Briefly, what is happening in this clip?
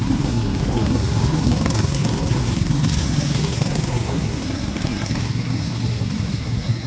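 Small gasoline engine running steadily with a low hum, typical of a motorized park ride vehicle such as a go-kart or bumper boat.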